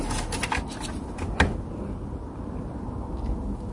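Light handling noise as the engine oil dipstick is pulled and put back: a few faint clicks and rustles, with one sharper click about one and a half seconds in.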